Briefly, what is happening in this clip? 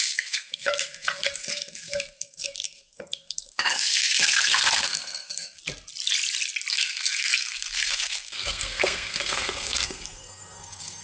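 Water running and splashing from a kitchen tap, turned on and off in several spells.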